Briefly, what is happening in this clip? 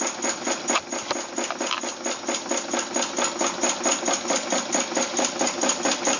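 Home-built Stirling engine running with a rapid, even mechanical clatter from its crank and displacer drive.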